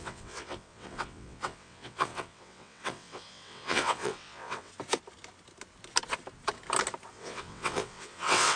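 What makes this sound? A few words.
cordless drill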